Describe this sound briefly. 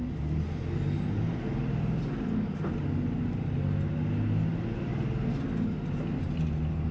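Isuzu Erga Mio city bus (PDG-LR234J2) diesel engine running as the bus drives.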